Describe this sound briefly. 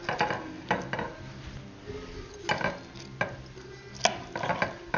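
Knife cutting through a roast chicken's crisp skin and leg joint on a platter: irregular crackles and clicks, with the blade now and then knocking against the plate.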